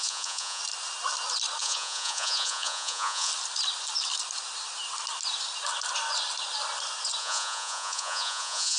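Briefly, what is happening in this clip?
Raindrops tapping irregularly on a clear plastic bird-feeder roof, as scattered sharp ticks over a faint hiss, with a few faint high bird chirps.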